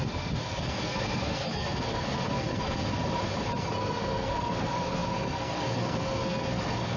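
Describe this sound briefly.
Steam ploughing engine hauling the plough on its cable: a loud, steady rush of steam and working machinery, with a steady whine over it.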